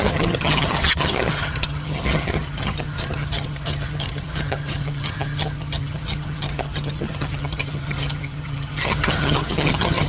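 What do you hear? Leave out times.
Airsoft electric rifle firing in rapid full-auto bursts, laying down suppressing fire.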